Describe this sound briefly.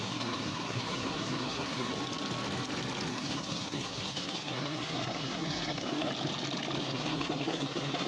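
Electric motor running under load, its thin whine rising slowly in pitch as it speeds up, driving a belt and propeller shaft that churn and spray water in a test tank.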